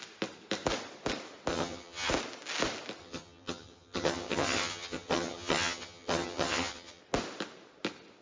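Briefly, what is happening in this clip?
Consumer (F2) fireworks being fired.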